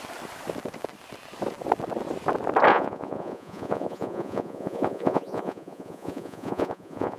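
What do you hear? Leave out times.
Water rushing and splashing against the hull of a small Marsvin double-ender sailboat under sail, with wind buffeting the microphone.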